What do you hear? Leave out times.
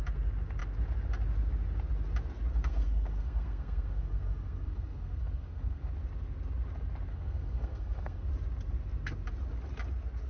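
A vehicle driving slowly over a rough, rutted dirt track, heard from inside the cab.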